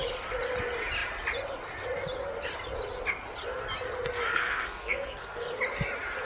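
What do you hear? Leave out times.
Dawn birdsong from several birds.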